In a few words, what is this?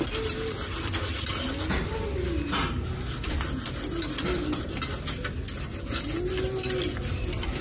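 dove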